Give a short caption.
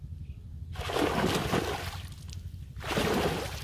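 Water splashing and sloshing in three loud bursts.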